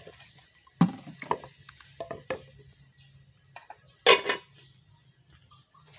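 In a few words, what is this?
water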